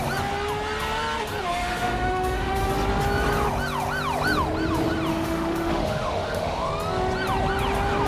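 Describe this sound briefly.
Several police sirens sounding at once, quick yelp sweeps overlapping slower wails, over a car engine that climbs in pitch and drops back in steps as it revs through the gears.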